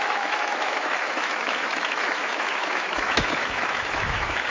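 Studio audience applauding steadily, with a couple of low knocks near the end.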